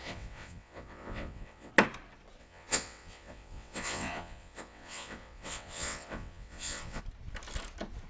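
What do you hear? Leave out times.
Hand ratchet spanner clicking in quick, even strokes as the van door's hinge bolts are undone.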